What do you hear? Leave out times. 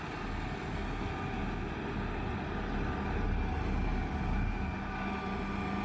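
Heavy road-construction machinery running: the steady diesel engine noise of a motor grader at work spreading gravel.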